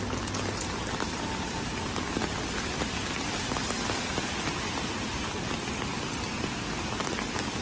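Steady rain falling on wet pavement, with many individual drops striking close by in sharp ticks.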